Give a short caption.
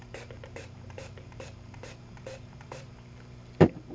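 Purple plastic spray bottle being worked open by hand.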